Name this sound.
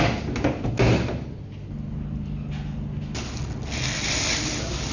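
washing machine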